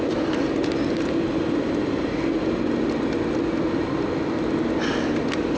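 A steady mechanical hum and drone, with a few faint clicks scattered through it.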